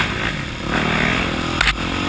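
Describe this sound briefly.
Dirt bike engine running under varying throttle, its pitch rising and falling again and again over the trail.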